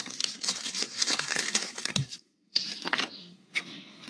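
Old duct tape and rotted debris crinkling and tearing as they are pulled by hand from the rusted-out floor of a Ford F100 cab. The rustling runs for about two seconds, stops briefly, then comes again more faintly.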